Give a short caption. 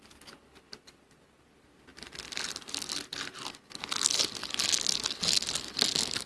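Soft freezer frost being crunched and chewed.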